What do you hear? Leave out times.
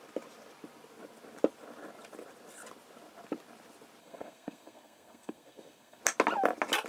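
Chef's knife sawing through a frozen bagel on a wooden cutting board: scattered crunchy clicks from the hard crust.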